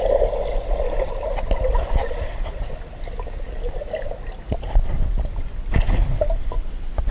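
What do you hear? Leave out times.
Muffled water gurgling and sloshing, heard through a camera's waterproof housing underwater in a river. It comes in uneven swells.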